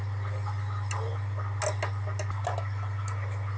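Scattered light clicks and taps from hands working small plastic candy-kit packets and a plastic tray, over a steady low electrical hum.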